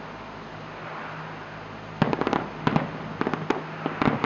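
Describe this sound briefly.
Fireworks display.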